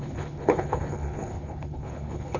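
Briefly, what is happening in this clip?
Boar-bristle shaving brush whipping shaving cream in a bowl, working in freshly added water: soft wet squishing with irregular small clicks and taps, over a steady low hum.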